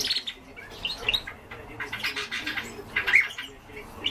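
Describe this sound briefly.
Eurasian tree sparrow chirping: short, sharp notes repeated in quick clusters.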